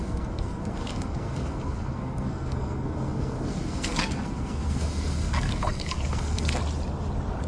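Steady low rumble of flowing river water and wind on the microphone, with scattered faint clicks and short chirps.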